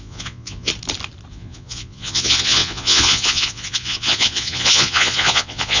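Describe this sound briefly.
Clear plastic wrapping crinkling and being pulled open off a set of cards.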